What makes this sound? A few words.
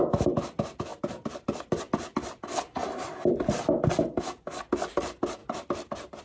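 paintbrush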